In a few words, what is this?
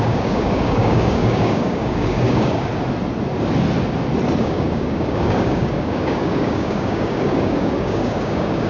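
train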